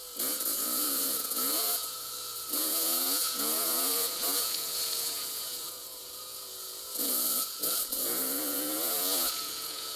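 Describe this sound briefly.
Yamaha YZ250 single-cylinder two-stroke dirt bike engine revving up and down over and over as the throttle is worked, with quieter spells off the throttle, heard through a helmet-mounted camera with wind on the microphone.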